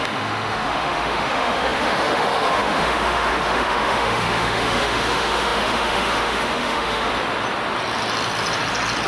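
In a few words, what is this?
road traffic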